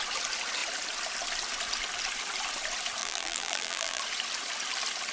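Steady rushing of running water, like a stream.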